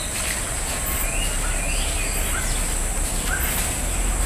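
Outdoor ambience: a steady high hiss with scattered short bird chirps.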